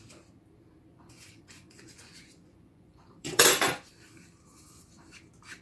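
Small plastic cup of ranch dressing being opened by hand: faint clicks and rustles of the lid, with one louder rustling noise lasting about half a second a little past halfway.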